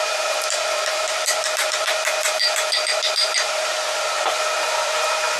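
Wooden spoon stirring thick soup in an enamelled cast-iron pot, knocking against the pot in a quick run of light clicks, about six a second, for roughly two seconds, then one more click a second later. A steady faint whine sits underneath.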